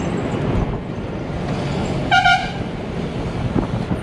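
Bus engine and road noise from a moving bus, with one short, high horn toot about halfway through.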